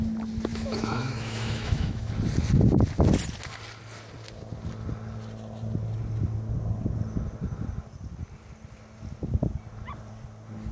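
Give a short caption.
Belgian Malinois dogs moving about a grassy field.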